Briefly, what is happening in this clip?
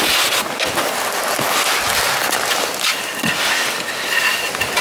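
Flatbread dough being patted and rolled out with a thin wooden rolling pin on a round wooden board: soft rubbing, with sharp wooden clicks and knocks at irregular intervals.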